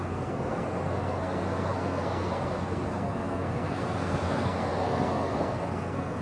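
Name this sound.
room ambience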